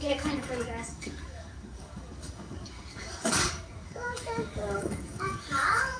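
A small child's voice chattering on and off, and one sharp clatter about three and a half seconds in: a kick scooter's metal deck striking paving.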